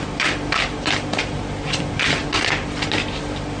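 A tarot deck being shuffled by hand, giving a run of about six short, crisp card swishes at uneven intervals.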